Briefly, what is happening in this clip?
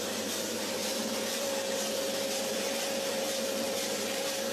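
A 5 kg drum coffee roaster running.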